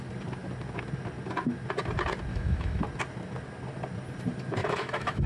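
Screws being backed out of a meat slicer's metal base with a screwdriver: scattered small metallic clicks and taps, with a busier run of knocks near the end.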